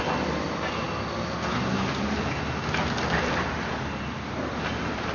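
Steady city road traffic: a continuous rumble of passing cars and buses.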